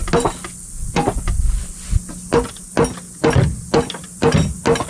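A dozen or so sharp, irregular knocks of a mallet striking the steel hydraulic lift cylinder of a John Deere 148 loader during disassembly, with a short clinking ring after some blows.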